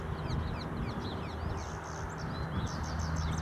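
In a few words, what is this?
reversing beeper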